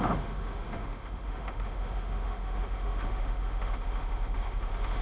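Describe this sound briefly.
Steady low rumble of a car moving in slow traffic on a wet highway, picked up inside the car, with rain on the windscreen.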